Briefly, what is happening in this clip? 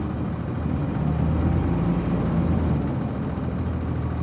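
Cummins ISC diesel engine of a 1999 Nova Bus RTS, heard from on board, running at a steady low note.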